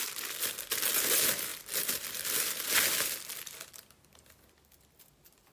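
Clear plastic packaging bag crinkling loudly as a folded cushion cover is handled and pulled out of it. The crinkling dies down to faint rustles after about three seconds.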